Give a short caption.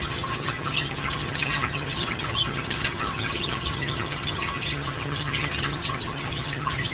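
Water from a garden bird-bath fountain trickling steadily.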